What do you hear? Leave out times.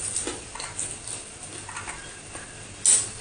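Homemade crispy fried chicken with a cornflour-and-oat coating being picked apart by hand and chewed: a scatter of short crackles and crunches.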